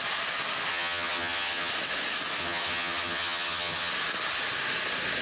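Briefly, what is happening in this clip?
TOMIX N-gauge JR 185-0 series model train, a 15-car set, running on its track: a steady whirring hiss of motor and wheels.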